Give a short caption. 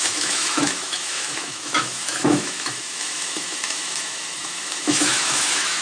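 Hot sugar syrup sizzling in a steel pot while orange-coloured boiled rice is tipped in and stirred with a steel ladle, the ladle scraping and clicking against the pot.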